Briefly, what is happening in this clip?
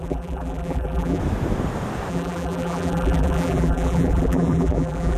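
Wind buffeting the microphone over the rush of choppy Lake Michigan surf breaking on a sandy beach.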